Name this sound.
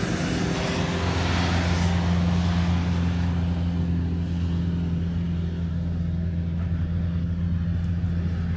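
vehicle engine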